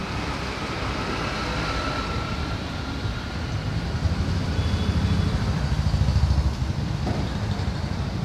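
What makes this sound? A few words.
traffic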